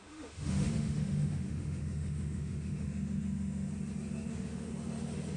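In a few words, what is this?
diesel engine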